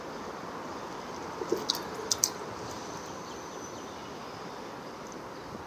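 A small fish being lifted out of the river on a long pole rod: a few quick, sharp clicks and splashes about two seconds in, over a steady background hiss.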